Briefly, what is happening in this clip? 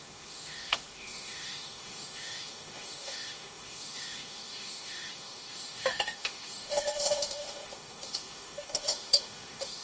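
Stainless steel Zebra lunchbox being handled: sharp metal clicks and clinks from its wire latch clips and lid.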